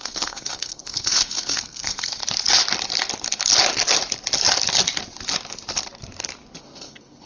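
Foil wrapper of a Panini Select football card pack being torn open and crinkled by hand, a dense crackling that dies away about six and a half seconds in.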